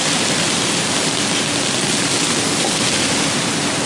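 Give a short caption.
Steady background hiss with a faint low hum: room tone, with no distinct event standing out.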